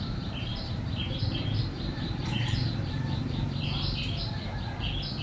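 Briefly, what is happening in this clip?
Small birds chirping steadily, with many short high notes, over a faint low hum.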